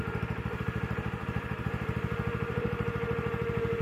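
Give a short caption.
1974 John Deere 140 garden tractor's single-cylinder engine running under load as it pushes dirt with a front blade.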